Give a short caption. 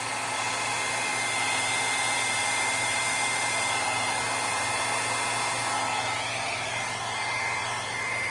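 Handheld hair dryer running steadily, blowing wet acrylic pour paint across the canvas in a Dutch pour; a rush of air with a steady high whine.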